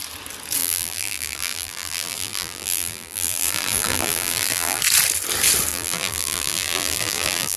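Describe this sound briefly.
Parchment paper crinkling and rustling under hands rubbing salt and spices into a large scored carp, with small irregular crackles.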